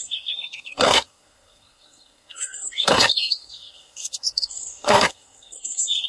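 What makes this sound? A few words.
toy pieces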